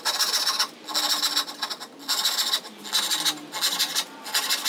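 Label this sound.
handsaw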